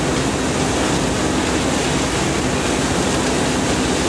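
Steady, loud roar of fire apparatus at work: fire engine pumps running under load with a steady low hum, mixed with the rush of water from several master streams.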